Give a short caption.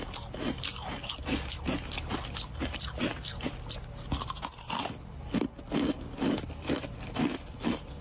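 Ice being bitten and chewed: a continuous run of sharp, crackling crunches.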